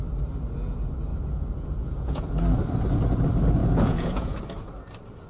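Car engine and road noise, a low rumble that swells louder for a couple of seconds midway, then falls away.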